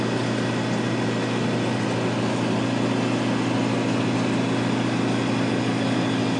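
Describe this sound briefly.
Steady low hum of reef aquarium pumps, unchanging throughout.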